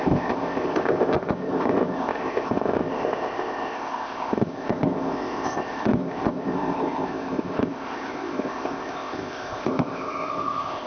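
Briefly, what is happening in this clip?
New Year's fireworks display.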